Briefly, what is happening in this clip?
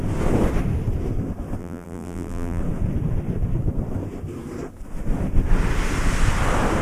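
Hands massaging the ears of a binaural dummy-head microphone, with ear muffs over the ears.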